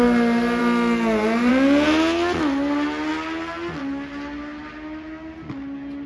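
Suzuki Hayabusa's inline-four engine launching hard off a drag strip start line, revs jumping at the launch and climbing, then three quick upshifts, each a sudden drop in pitch about 2.4, 3.5 and 5.5 seconds in. The sound fades as the bike runs away down the track.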